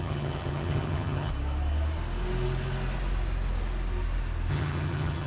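A heavy vehicle's engine rumbling low and close in street traffic, swelling about a second in and holding steady, over general traffic noise.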